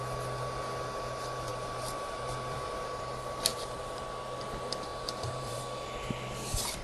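Ender 3 V2 bed and print head pushed by hand to the middle: a few faint clicks and light taps over a steady low hum that stops about six and a half seconds in.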